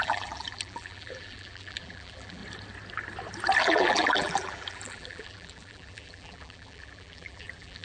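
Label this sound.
aquarium water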